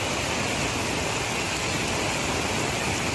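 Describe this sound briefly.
Heavy rain pouring down onto a flooded street: a steady, even hiss.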